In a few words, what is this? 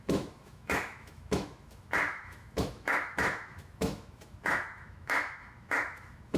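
clapping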